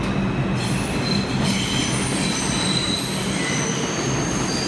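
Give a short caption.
R142-family New York City subway train running into a station.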